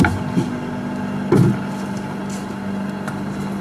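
Refrigerator door being handled and opened: a few light knocks, then a louder thud about one and a half seconds in, over a steady low hum.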